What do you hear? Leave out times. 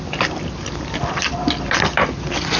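Close-up eating sounds from crispy roasted pork belly (lechon): the crackling skin crunches and the meat is chewed.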